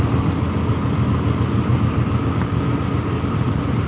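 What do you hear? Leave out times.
Semi truck's diesel engine idling steadily, heard from inside the cab as a low rumble.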